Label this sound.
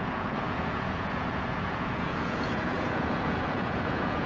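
car interior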